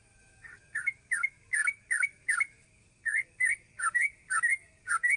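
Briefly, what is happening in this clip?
Yellow-vented bulbul (trucukan) singing vigorously.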